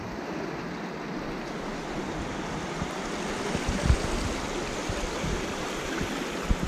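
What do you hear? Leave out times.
Sea water washing and lapping against shoreline rocks: a steady rushing noise, with occasional short low thumps.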